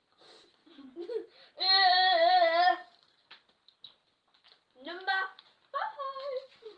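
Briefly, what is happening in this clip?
Young girls' voices giggling and squealing without words.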